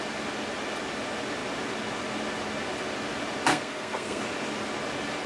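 A steady fan hum throughout, with one sharp plastic click about three and a half seconds in: a RAM slot's retention latch snapping open as a DDR4 memory stick is released from the motherboard.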